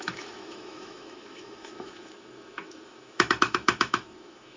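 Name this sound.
wooden spoon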